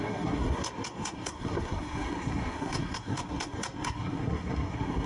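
Ratchet wrench clicking as it is worked on the wheel nuts of a centre-pivot irrigator wheel, in two quick runs of clicks about four or five a second. Underneath, a front-loader tractor's engine idles steadily.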